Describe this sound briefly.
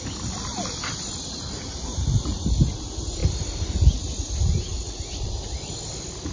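Steady, high-pitched chorus of insects.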